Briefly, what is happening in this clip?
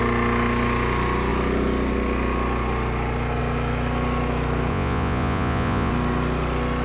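Geotech-Pro PTGA 9000 inverter generator's 459 cc four-stroke petrol engine running steadily under its silenced casing.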